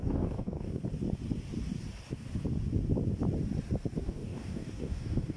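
Wind buffeting the phone's microphone: a loud, uneven low rumble that flickers and surges with the gusts.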